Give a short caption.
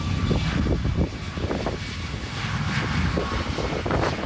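A twin-engine jet airliner's engines spool up for takeoff.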